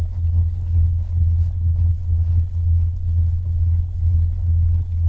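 A steady, deep low-pitched drone, one sustained tone that wavers slightly in strength, with nothing else over it.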